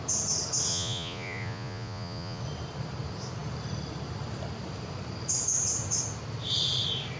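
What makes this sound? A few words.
animal calls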